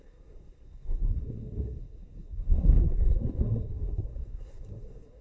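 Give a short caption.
Wind rushing over the microphone of a body-worn action camera as the rope jumper swings on the rope, swelling and fading in three waves.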